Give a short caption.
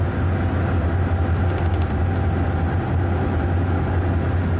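Steady running noise of a moving train heard from the driver's cab: a deep, even rumble with no breaks.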